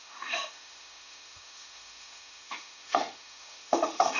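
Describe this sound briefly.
Peanuts and sliced onions frying in oil and ghee in a steel pan, sizzling softly.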